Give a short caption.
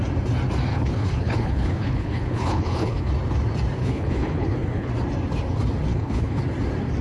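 Loaded log wagons of a freight train rolling past close by.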